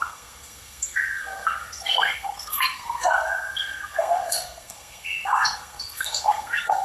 Soundscapes > Nature
cave dripping water
Field-recording from the entrance of a small cave with water on the floor and water dripping from the cave ceiling. Edited to reduce the wind sound a bit.
cave, dripping, field-recording, water